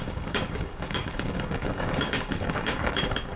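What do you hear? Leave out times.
A metal spoon clinks and scrapes against a steel bowl and the pot as chopped lean meat is tipped into boiling rice porridge and stirred, over the porridge bubbling.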